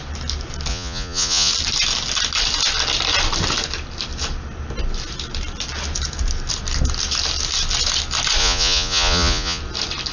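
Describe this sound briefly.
Foil trading-card pack wrappers being torn open and crinkled by hand, coming in bouts with sharp crackles.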